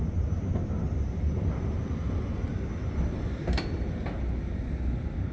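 Street background: a steady low rumble of passing traffic, with two short sharp knocks about half a second apart about three and a half seconds in.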